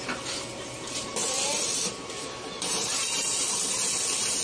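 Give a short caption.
Electric arc welding on a steel-tube frame with a small inverter welder.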